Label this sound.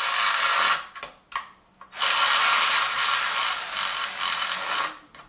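electric ratchet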